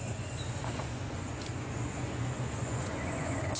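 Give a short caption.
Outdoor background.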